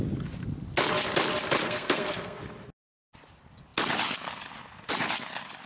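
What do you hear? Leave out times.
Shotgun fired again and again in quick strings, each shot ringing out after the blast.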